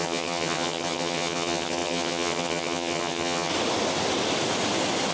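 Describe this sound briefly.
Steady rush of a waterfall pouring over stepped rock ledges into whitewater.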